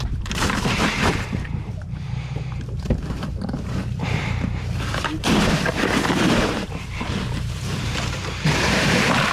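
Crushed ice in a cooler crunching and shifting as a fish is packed into it by hand, louder in two stretches past the middle and near the end, over a steady low rumble.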